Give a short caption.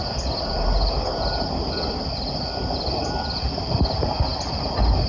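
Insects chirping in a steady chorus with a fast, even pulse.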